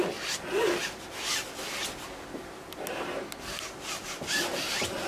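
Oil paint being worked onto a stretched canvas: a series of short rubbing and scraping strokes, with a few brief clicks midway.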